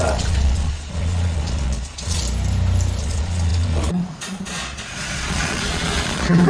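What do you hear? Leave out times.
Water spraying from a handheld shower head on a camper van, over a steady low hum.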